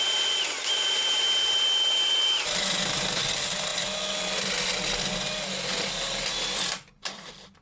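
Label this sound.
drill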